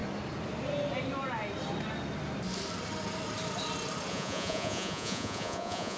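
Busy market street: many voices chattering over steady motorbike and scooter traffic noise.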